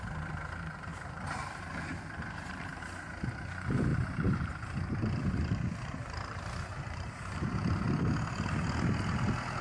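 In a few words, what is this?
tractor engine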